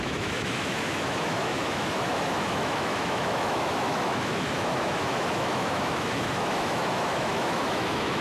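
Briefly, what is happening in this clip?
Loud, steady rush of freefall wind blasting over a skydiving camera's microphone.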